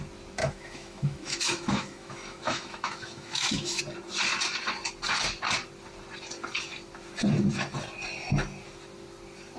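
Scattered soft clicks and rustles of small things being handled, over a faint steady hum.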